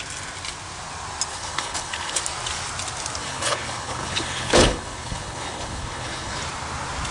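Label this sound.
car door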